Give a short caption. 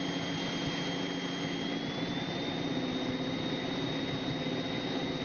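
Cabin sound of a single-engine light aircraft's piston engine and propeller running steadily on a landing approach.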